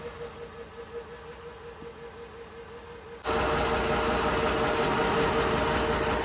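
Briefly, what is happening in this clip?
Crusader 6.0 inboard marine engine idling steadily and smoothly on a freshly fitted fuel filter and new fuel pumps.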